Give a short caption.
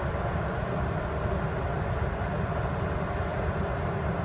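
Steady drone of a 2008 Mercedes-Benz Axor truck's diesel engine with tyre and road noise, heard inside the cab while cruising at an even speed.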